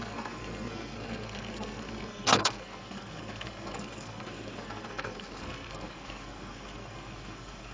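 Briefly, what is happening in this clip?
Lifted 4x4 pickup's engine running steadily at low speed, heard from inside the cab, with small rattles and clicks from the cab as the truck rolls over rough ground.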